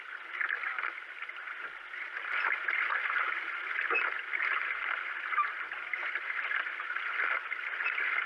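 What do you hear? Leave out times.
Racing kayak being paddled: the paddle blades splash in and out of the water at an uneven pace, over a steady wash of moving water.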